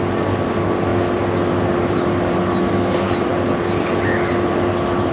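Spinning reel being wound steadily to retrieve a metal lure, with a faint high squeak about two and a half times a second, over the steady low hum of the boat's idling outboard motor.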